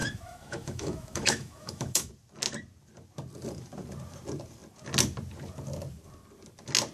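Hand pop-rivet gun setting a rivet in a plastic kayak hull: about six sharp clicks, one with each squeeze of the handles, with a lower mechanical rattle of the tool between them.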